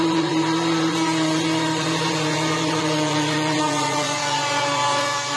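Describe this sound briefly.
Benchtop thickness planer running continuously as thin wooden strips are fed through it, a steady machine whine.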